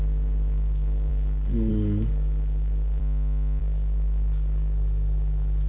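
Steady low electrical mains hum picked up on the microphone, with a brief murmured vocal sound about one and a half seconds in and a few faint computer keyboard or mouse clicks.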